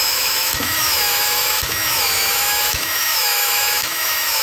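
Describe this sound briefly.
Powered PEX-A expansion tool running steadily.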